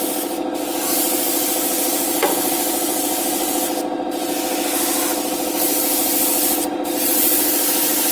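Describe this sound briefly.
Sanding rust off small metal parts.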